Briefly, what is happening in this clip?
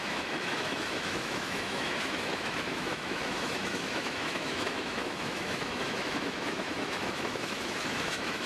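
Freight cars of a long mixed manifest train rolling past close by: a steady, loud rumble of steel wheels on rail, with the clicking of wheels over the track.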